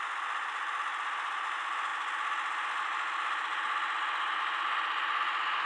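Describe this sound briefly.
Recorded Sentinel 0-6-0 diesel-hydraulic shunter engine sound from an ESU LokSound decoder, played through a small Sugarcube speaker in a Hornby OO model, so it has no deep bass.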